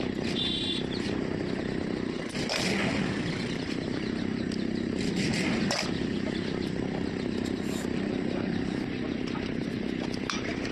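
An engine running steadily nearby, with a few light metal clicks as small parts are handled in a steel basin.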